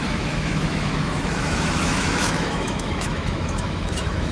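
Road traffic noise: a steady low rumble, with a vehicle passing about two seconds in. A scatter of light clicks follows in the second half.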